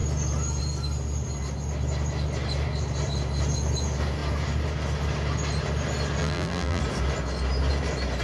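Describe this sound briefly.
Crawler bulldozer working, its diesel engine running steadily with a high-pitched squeal and metallic grinding from the steel tracks and undercarriage.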